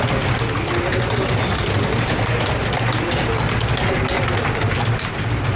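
Several computer keyboards being typed on at once: an irregular clatter of key clicks, several a second, over a steady low hum.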